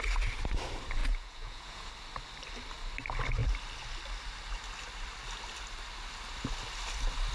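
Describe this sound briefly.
Creek water running and splashing.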